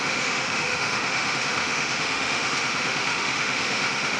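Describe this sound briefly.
Underground roof-bolting rig running steadily while it works a bolt into the gallery roof.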